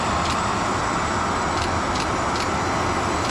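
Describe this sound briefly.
Steady, loud machine noise with a thin high whine, the running of equipment around a parked airliner.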